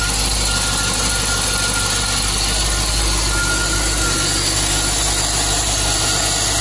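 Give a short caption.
A 6.2-litre LS3 V8 idling steadily.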